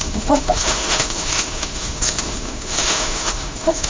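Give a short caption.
Hens pecking and tearing at leafy greens: faint rustling of leaves and quick peck clicks.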